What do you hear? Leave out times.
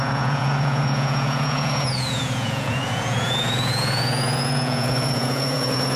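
Diesel engines of loaded semi trucks running hard at full throttle under heavy load, a loud steady drone.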